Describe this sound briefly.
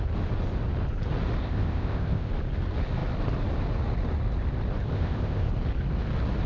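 Wind buffeting the camera's microphone on a moving road bike.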